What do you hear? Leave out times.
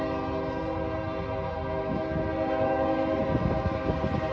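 Union Pacific GE AC45CCTE (ES44AC Gevo) locomotive's multi-note air horn sounding the grade-crossing warning: two long blasts, one short one.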